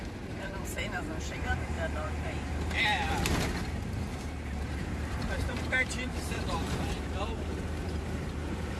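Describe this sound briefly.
A truck's engine droning steadily as heard from the cab while driving, with tyre and road noise.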